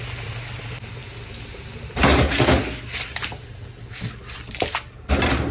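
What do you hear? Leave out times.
Chicken pieces frying in hot oil in a metal pot, sizzling loudly, with scrapes and knocks as they are stirred.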